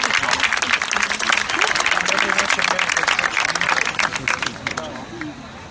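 Audience applauding in the stands, dying away about five seconds in, with people's voices under it.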